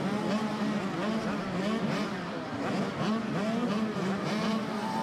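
A group of children's mini motocross bikes revving their engines together at the starting gate, their pitches rising and falling over one another.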